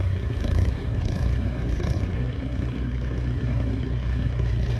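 1988 Eicher tractor's air-cooled diesel engine idling steadily, a low, even rumble with no revving.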